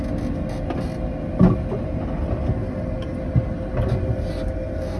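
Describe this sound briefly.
Steady cockpit hum with a constant tone in an Airbus A220 flight deck, broken by sharp clicks of switches and controls being worked on the centre pedestal.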